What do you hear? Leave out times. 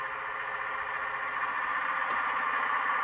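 Sound decoder in an N gauge Graham Farish Class 55 Deltic model playing recorded Deltic diesel engine sound through its small twin speakers: a steady engine running sound that grows gradually louder.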